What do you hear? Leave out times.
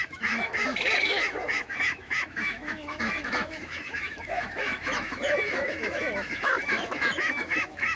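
A flock of free-range chickens clucking and calling.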